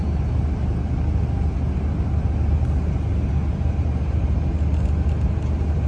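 Steady low rumble of outdoor street ambience at night, like distant road traffic. It starts abruptly just after the beginning and stays even throughout.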